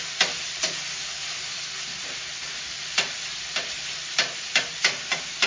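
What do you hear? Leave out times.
Ground turkey breast frying with a steady sizzle on a hot griddle, while a spatula scrapes and taps against the griddle top in sharp, irregular clicks through most of it.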